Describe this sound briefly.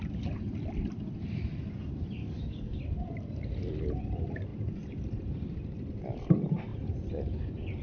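Shallow river water trickling and splashing softly as a wet fishing net is handled and small fish are picked out of its mesh.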